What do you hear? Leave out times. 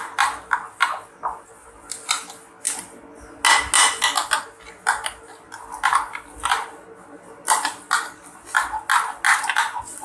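Metal spoon scraping and clinking against a ceramic bowl as a thick spice paste is stirred, in irregular bursts of sharp clicks and scrapes, over a faint steady hum.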